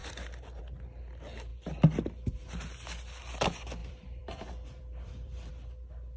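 Tissue paper rustling and crinkling while a rubber jelly sandal and its box are handled, with scattered light clicks and two sharper knocks, about two seconds in and again shortly before four seconds.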